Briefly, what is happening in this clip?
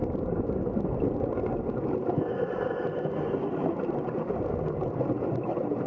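Underwater sound picked up by a submerged camera.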